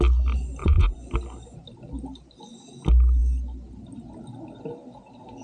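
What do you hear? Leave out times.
Underwater breathing sounds of an open-circuit scuba regulator: a few bursts of exhaled bubbles rumble deep and loud past the camera housing.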